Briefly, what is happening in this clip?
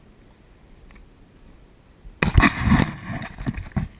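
Handling noise on the camera.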